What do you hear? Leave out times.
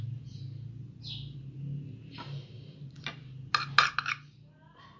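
A metal spoon and fork clinking against a small white ceramic bowl while stirring beaten egg yolk. There are several sharp clinks.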